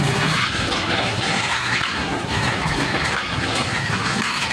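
Water sloshing and splashing as a hand scrubs and rinses the inside of a freshly tin-lined (kalai) copper pot, with light clinks of metal.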